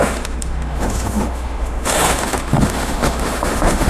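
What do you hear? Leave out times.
Packing paper crinkling and the vinyl soft-top windows rustling as they are folded and pressed into a cardboard box, in irregular crackly bursts.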